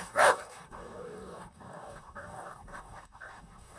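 A large dog barks once, loud and sharp, about half a second in, then pants rapidly at about three breaths a second.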